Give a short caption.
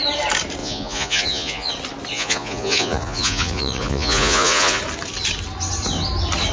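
Fibrous sheaths of a banana pseudostem being peeled and snapped off by hand to reach the white inner core: repeated sharp snaps and rustling.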